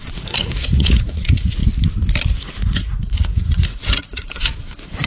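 Fishing tackle being handled as a fly rod is taken down and a light rod got ready: a run of irregular small clicks and knocks over a low rumble.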